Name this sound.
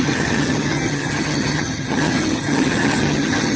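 freight train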